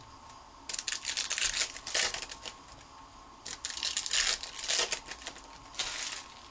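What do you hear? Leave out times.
Foil trading-card pack wrappers being torn open and crinkled by hand.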